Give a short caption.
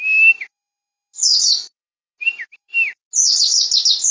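Caged white-eye (pleci dakun) singing: repeated short bursts of high, rapid twittering, with brief whistled notes, some of them falling, in between.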